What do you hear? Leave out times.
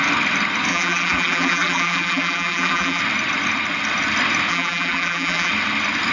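Preceptor Ultra Pup light aircraft's piston engine and propeller running steadily in flight, with the rush of airflow past the outside of the plane.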